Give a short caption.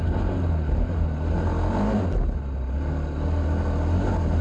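Engine of an off-road vehicle running steadily while riding a sandy trail, its revs rising and falling now and then, under a heavy low rumble.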